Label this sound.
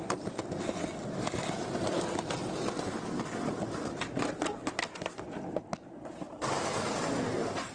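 skateboard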